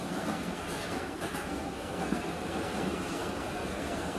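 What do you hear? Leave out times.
London Underground Central Line train (1992 Stock) running, heard from inside the carriage: a steady rumble and rush of wheels on rails with some clatter.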